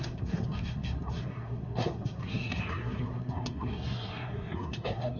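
A cat meowing twice, two short rising-and-falling calls in the middle, among the wet clicks and smacks of someone eating with their fingers.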